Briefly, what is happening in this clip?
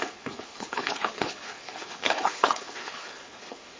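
Tough plastic MRE meal bag crinkling and rustling as the packets inside are pulled out, in irregular crackles.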